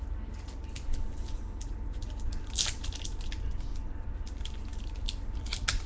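Trading cards being handled and slid through the hands: irregular soft rustles and light clicks of card stock, with louder rustles about two and a half seconds in and near the end, over a faint steady hum.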